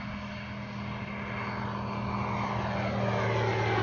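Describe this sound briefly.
Single-engine light propeller aircraft flying past low.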